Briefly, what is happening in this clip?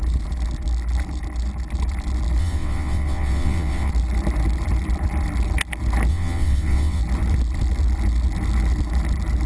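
Mountain bike riding a dirt singletrack, heard as a loud, steady low rumble of wind buffeting and trail vibration on the bike-mounted camera, with a few sharp knocks from the bike over bumps.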